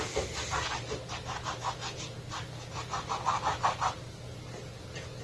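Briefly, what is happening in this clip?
Paintbrush dabbing and scrubbing paint onto a stretched canvas.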